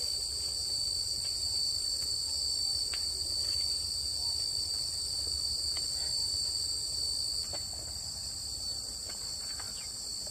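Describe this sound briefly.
A steady, high-pitched chorus of insects, two shrill tones held without a break.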